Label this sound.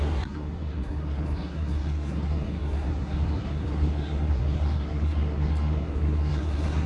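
motor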